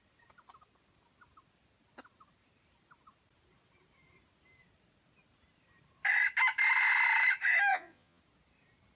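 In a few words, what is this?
rooster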